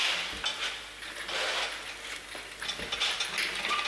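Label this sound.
hand tools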